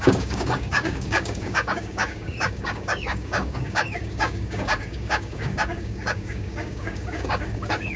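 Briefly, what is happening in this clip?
Penned young partridges and a chicken calling: many short chirps and clucks.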